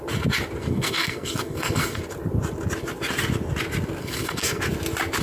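Small scissors snipping through a fibrous peat pot tray: irregular short crunchy snips and clicks, with rustling of the pots in the hands.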